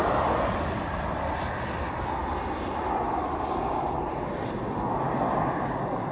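Twin Pratt & Whitney JT15D turbofans of a Cessna 551 Citation at take-off power as the jet lifts off and climbs away: a steady jet roar with a high whine that drops a little in pitch near the start.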